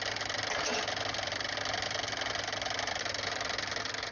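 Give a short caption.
Clockwork gear mechanism running with a fast, dense mechanical clatter.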